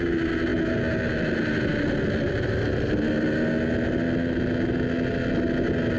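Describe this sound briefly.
Yamaha R6 sport bike's 600 cc inline-four engine running at high revs through a fast track lap: the pitch climbs under acceleration, drops sharply at each upshift, and falls away under braking for corners before climbing again. Wind rush is heard over the engine throughout.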